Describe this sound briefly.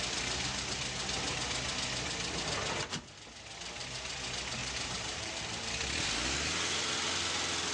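Small motorcycle engine running steadily while riding a rough dirt road.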